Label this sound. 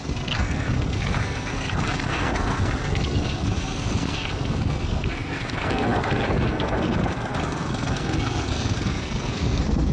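motorcycle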